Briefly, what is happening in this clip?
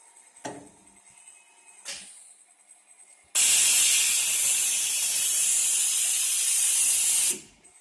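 Pulse-heat TAB bonding machine cycling. A few sharp mechanical clicks come first.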